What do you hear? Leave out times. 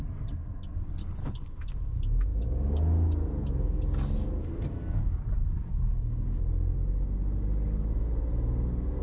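Cabin sound of a 2021 Toyota Aygo's 1.0-litre three-cylinder VVT-i engine under way, with engine pitch climbing and dropping repeatedly as it accelerates and shifts, over steady low road rumble.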